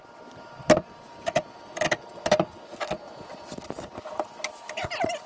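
Hand scraper scraping old glue along a boat deck seam and knocking against a metal hatch frame being pried up and lifted: an irregular string of sharp knocks, clacks and scrapes, the loudest about half a second in.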